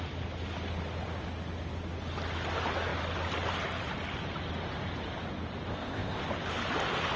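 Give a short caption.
Aquarium air stone bubbling.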